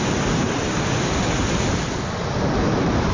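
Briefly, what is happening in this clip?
Class IV whitewater rapids rushing, loud and steady, heard up close from a packraft running them.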